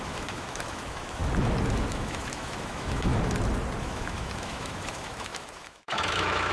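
Rain falling steadily on the ground, with fine drop clicks and two low rumbles swelling up, that breaks off suddenly about six seconds in; an engine sound then takes over.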